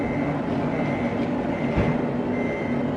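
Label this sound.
reversing beeper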